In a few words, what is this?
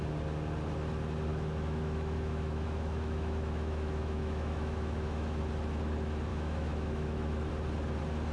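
airplane engine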